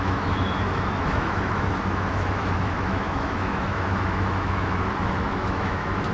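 Steady street background noise with a constant low hum, like motor traffic or an engine running somewhere near.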